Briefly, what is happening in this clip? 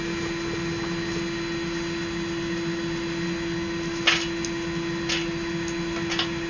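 Electric blower running steadily with a constant hum, feeding air to a blacksmith's forge.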